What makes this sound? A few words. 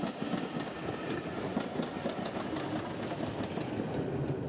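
steam train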